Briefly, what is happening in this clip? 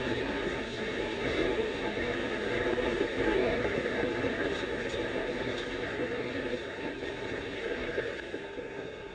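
Dirt bike engine running hard along a sandy track.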